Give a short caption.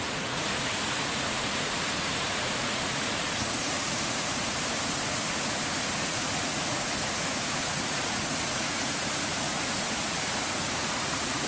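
Whitewater of a creek pouring over a rock ledge and down a stone chute at the top of a waterfall: a loud, steady rush of water.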